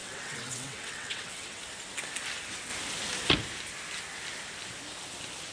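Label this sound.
rain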